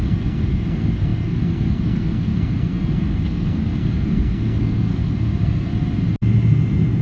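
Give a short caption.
Boeing 777-300ER's GE90-115B turbofan engines heard from inside the cabin as a steady low rumble while the aircraft taxis.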